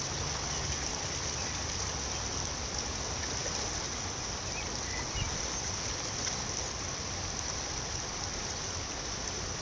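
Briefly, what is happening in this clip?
Steady rush of flowing river water.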